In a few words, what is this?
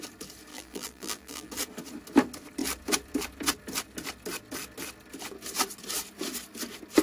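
scrub brush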